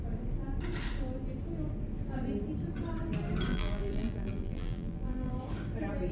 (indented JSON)
{
  "title": "vitezna street patisserie",
  "date": "2010-11-27 13:32:00",
  "description": "Old patisserie na ÚjezdÄ›, almost the only shop at Malá Strana district, which reminds the past times.",
  "latitude": "50.08",
  "longitude": "14.41",
  "altitude": "204",
  "timezone": "Europe/Prague"
}